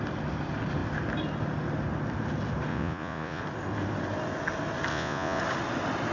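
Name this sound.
vehicle engine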